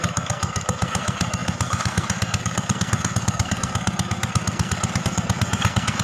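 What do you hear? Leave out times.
A small engine-driven water pump running steadily with a fast, even chugging beat.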